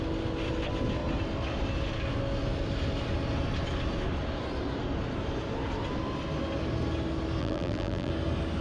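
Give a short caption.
Excavator's diesel engine and hydraulics running steadily while driving a hydraulic flail mower attachment.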